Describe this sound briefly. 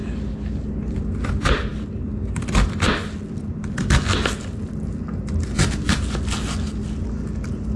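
Kitchen knife chopping an onion on a wooden cutting board: irregular sharp knocks of the blade striking the board, some in quick runs, over a faint steady low hum.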